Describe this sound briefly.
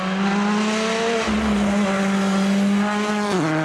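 Rally cars driven flat out on a stage, in several passes one after another. The engine note climbs through each gear, falls sharply at each upshift, and drops again when they brake for corners.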